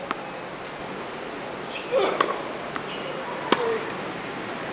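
Tennis ball being hit with rackets on a hard court: a few sharp pops, the loudest nearly four seconds in, with a softer bounce near the start.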